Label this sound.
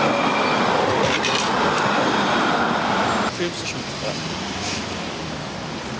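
tram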